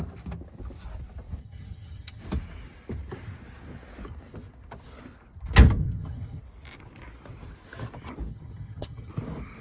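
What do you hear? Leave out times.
Scattered clicks, knocks and handling noise as a 1969 MGB roadster's soft top is fastened to the windscreen header rail.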